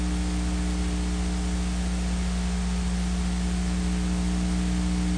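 Steady electrical mains hum with a constant layer of tape hiss from an analog videotape's audio track, carrying no programme sound while the colour-bar test signal runs.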